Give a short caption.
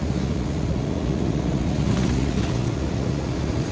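Motorhome's engine and road noise heard from inside the cab while driving: a steady low drone with a few engine tones.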